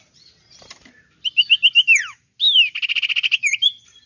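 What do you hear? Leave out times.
Common iora (sirtu) singing in short phrases of quick, repeated chirped notes.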